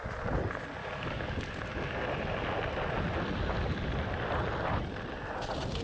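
Wind buffeting the microphone over the rolling of a Onewheel XR's tyre on gravel: a steady rough rumble, with a few sharper clicks near the end.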